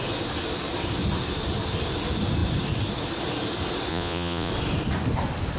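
Merchant Navy class steam locomotive 35006 moving slowly under thick clouds of its own steam, with a loud, steady hiss of steam that stops about four and a half seconds in.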